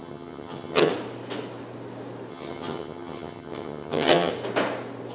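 Knocks and thuds of a person climbing into a light aircraft's aluminium cockpit and stepping onto the seat: one sharp knock about half a second in, then two or three more close together near the end, over a steady low hum.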